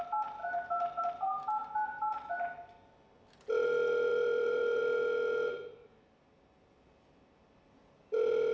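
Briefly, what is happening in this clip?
Telephone keypad tones: a quick run of about a dozen dialing beeps at changing pitches.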